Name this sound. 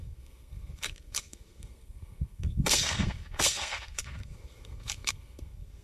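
rifle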